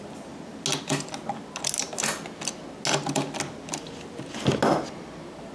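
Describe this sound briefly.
Small metal clicks and clinks from the Pfaff 1245 sewing machine's hook-drive parts, its bevel gears and hook assembly, being handled and turned.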